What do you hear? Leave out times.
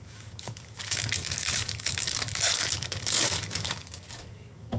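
A trading-card pack's foil wrapper crinkling and tearing as it is ripped open and handled.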